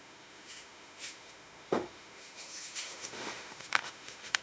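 Objects being knocked about and handled: one dull thump about one and a half seconds in, then rustling and a quick run of sharp clicks and taps.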